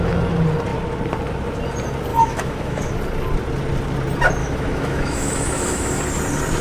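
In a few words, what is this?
forklift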